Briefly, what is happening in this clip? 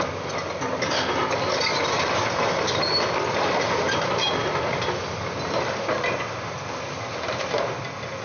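Cat 329E hydraulic excavator's diesel engine running under load while its demolition crusher jaws bite into and tear at a concrete-block and steel building, with scattered cracks, crunches and metal clanks of breaking masonry and debris.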